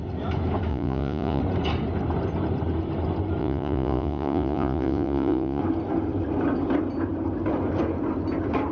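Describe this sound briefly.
A small narrow-gauge field-railway locomotive hauling a train of steel skip wagons slowly past: a steady low drone, with the wheels and wagons clanking and rattling over the track.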